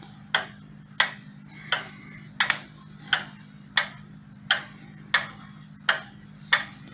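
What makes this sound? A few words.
wall clock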